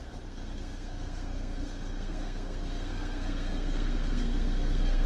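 A large road vehicle's engine running with a low rumble, growing steadily louder as it draws near.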